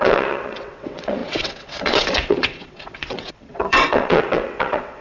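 A rapid series of sharp knocks, clinks and thuds, several a second, with the loudest strike about three and a half seconds in.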